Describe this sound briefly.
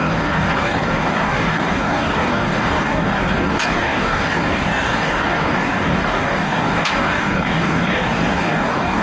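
Heritage diesel train running steadily: a continuous low engine and rail drone, with a few sharp isolated clicks scattered through it.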